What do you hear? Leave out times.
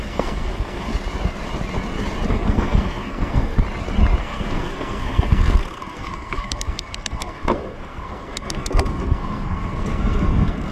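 Wind buffeting a GoPro's microphone on a moving bicycle, with rolling tyre and road noise and low rumbles from gusts and bumps.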